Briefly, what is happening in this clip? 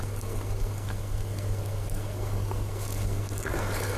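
Luosifen rice noodles being lifted out of their broth with chopsticks and a metal spoon: soup dripping and trickling back into the tray, with scattered light clicks of the utensils. A steady low hum runs underneath.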